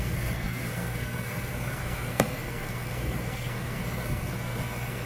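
Steady low mechanical hum with a faint high whine, and one sharp knock about two seconds in.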